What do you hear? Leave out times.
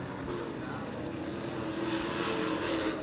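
Several racing pickup trucks' engines running hard as the pack laps the oval, their tones wavering and overlapping.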